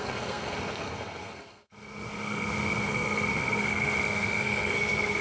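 Large iron woks of braised chicken pieces boiling hard over coal stoves, a steady bubbling roar. About two seconds in the sound drops out briefly, and after that a steady low hum and a higher whine run under the boiling.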